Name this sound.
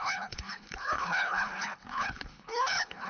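goose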